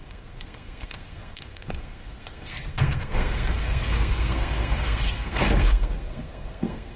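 Aluminium-framed glass balcony sliding door slid open on its track. A click about two and a half seconds in, then a rolling, rumbling slide for about two seconds, ending in a loud knock as the door reaches its stop. Lighter clicks and knocks come before it.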